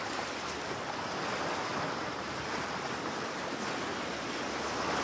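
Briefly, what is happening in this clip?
Ocean surf with steady washing noise.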